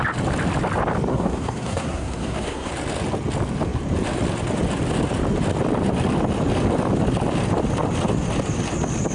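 Motorbike riding along a dirt road: steady wind noise on the microphone mixed with engine and tyre noise.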